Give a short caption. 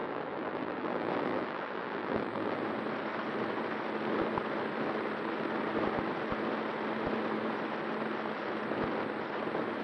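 Wind rushing over the onboard camera's microphone on a Skua FPV flying wing in flight, with the steady hum of its electric motor and propeller underneath and frequent crackling buffets.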